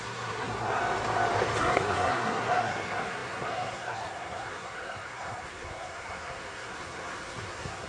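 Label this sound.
vehicle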